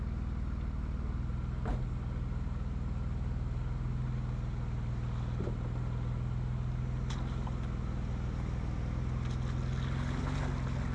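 A 2005 Jeep Liberty's engine running steadily at trail speed, a loud low drone that rises slightly in pitch near the end, with a few sharp knocks about two and seven seconds in.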